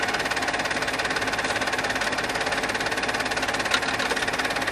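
Film projector running: a steady, fast, even mechanical clatter, the sound of silent 8 mm home-movie film being projected and recorded during transfer. A single sharp click comes about four seconds in.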